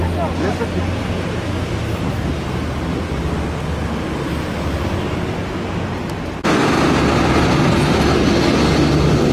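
Outdoor city street ambience: a steady rumble of traffic with faint voices. About six and a half seconds in it abruptly turns louder and fuller.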